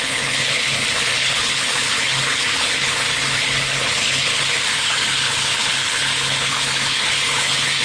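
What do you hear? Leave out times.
Whole threadfin fish frying in hot oil in a wok.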